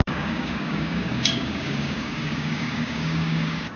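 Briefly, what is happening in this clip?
Hand work on a van heater's wiring and fuel pump: a quick run of sharp clicks from a plastic electrical connector being handled and fitted.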